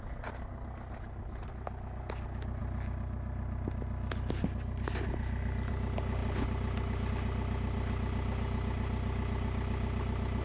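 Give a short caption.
BMW E46 320d's 2.0-litre four-cylinder turbodiesel, breathing through a stainless Magnaflow aftermarket exhaust, idling steadily.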